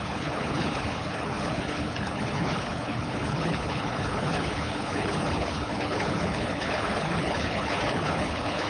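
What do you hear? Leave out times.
Flexo printer with a rotary die-cutter running, its rollers feeding and cutting corrugated cardboard sheets: a steady, dense clatter and rumble with a faint steady hum underneath.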